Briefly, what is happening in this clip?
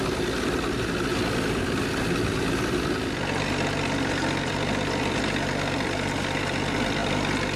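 A boat's engine running steadily under way, mixed with a rush of wind and water.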